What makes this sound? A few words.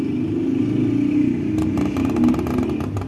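pen on paper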